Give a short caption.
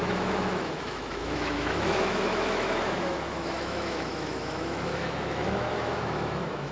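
Clark forklift engine running, its pitch rising and falling as it moves a pallet of seed bags.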